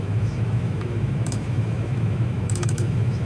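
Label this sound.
computer keyboard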